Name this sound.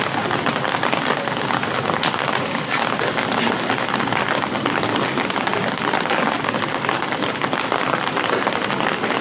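crackling noise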